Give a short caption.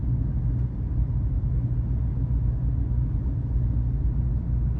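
Steady low rumble of cabin noise inside a Taiwan High Speed Rail 700T passenger car.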